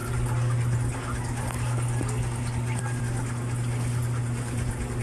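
Steady low hum over an even background hiss, with a faint click about one and a half seconds in.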